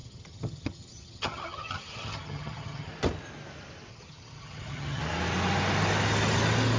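A few light clicks and knocks, with one sharp knock just before three seconds in. Then a car engine comes up over the last three seconds, growing louder, its low hum rising slightly in pitch as the car pulls away.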